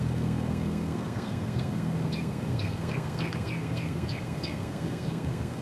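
A small bird chirping: a quick run of short, high chirps from about one and a half seconds in, over a faint low steady hum.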